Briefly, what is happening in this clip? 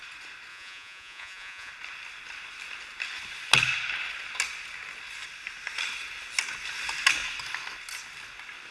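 Ice hockey skates scraping and carving on the ice, with several sharp clacks of sticks and puck.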